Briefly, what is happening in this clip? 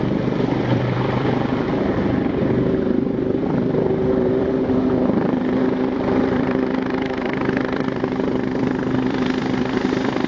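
AH-1 attack helicopter flying low and close: a steady drone from its turbine engines with a fast, even beat from the rotor blades. The sound changes abruptly a few times.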